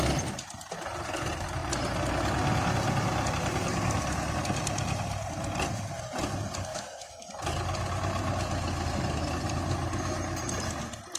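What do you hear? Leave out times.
Belarus MTZ-50 tractor's four-cylinder diesel engine running under load as it works a front loader bucket, digging earth and loading a trailer. The engine sound rises and falls, with several brief dips.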